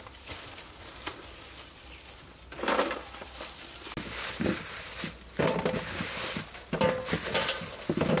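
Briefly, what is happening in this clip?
Plastic bags rustling and produce being handled, with knocks and clatter as limes and other ingredients are set into a steel bowl and a plastic basket on a table.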